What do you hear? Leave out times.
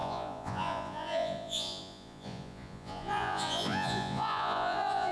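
Basketball dribbled on a hardwood gym floor in play, with repeated sharp bounces echoing in a large hall under players' shouting voices.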